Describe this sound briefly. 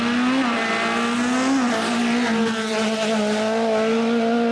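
Hill-climb race car engines at full throttle, several cars in turn. The engine note climbs repeatedly through the gears and drops on lift-off and downshifts for the bends.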